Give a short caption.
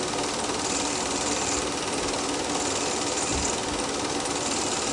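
Home cine film projector running steadily: a continuous mechanical whirr and clatter from the film transport.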